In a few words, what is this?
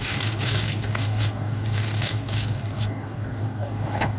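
aluminium foil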